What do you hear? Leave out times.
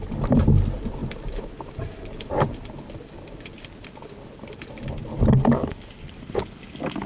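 Underwater: faint scattered clicks and ticks.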